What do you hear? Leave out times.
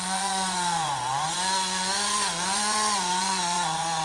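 Two-stroke chainsaw cutting into a cottonwood trunk at full throttle, its pitch dipping and recovering over and over as the chain bogs in the wood.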